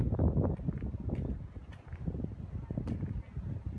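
Wind buffeting the camera's microphone: an irregular, gusting low rumble, strongest about half a second in.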